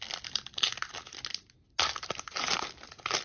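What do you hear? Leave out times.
Foil wrapper of a hockey card pack crinkling and tearing as it is ripped open by hand. It comes in two spells of dense crackling.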